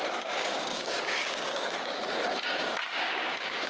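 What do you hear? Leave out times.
Skateboard wheels rolling steadily over smooth concrete, with a few sharp clacks of the board hitting the ground during flatground tricks.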